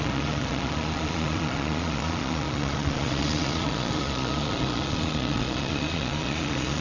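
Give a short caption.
An engine running steadily at one unchanging pitch.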